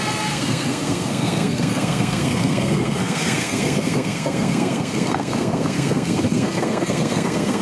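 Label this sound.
motorcycle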